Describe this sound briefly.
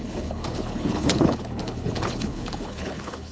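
Canoe carried overhead through thick brush on a portage: branches and twigs scraping, snapping and clicking against the hull and underfoot, with scattered sharp snaps over a steady low rumble.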